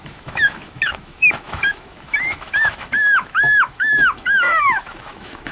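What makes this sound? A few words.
puppy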